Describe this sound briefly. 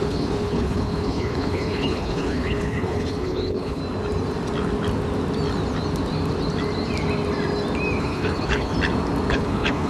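Mallard ducks quacking.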